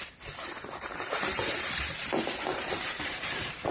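Plastic bag or wrapping film rustling and crinkling as it is handled, with a sharp click about two seconds in and another near the end.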